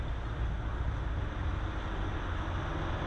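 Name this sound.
background noise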